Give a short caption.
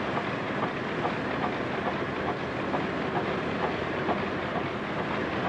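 Steady mechanical clatter and hiss of sawmill machinery running, with faint ticks spread through it.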